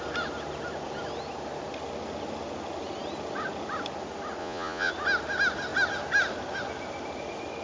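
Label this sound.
birds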